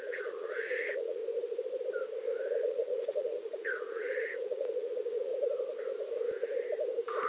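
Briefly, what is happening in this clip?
Lekking black grouse males.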